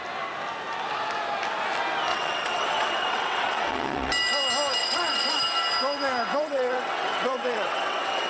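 A boxing ring bell is struck about halfway through, ringing out over a loud arena crowd. It signals the start of the ninth round.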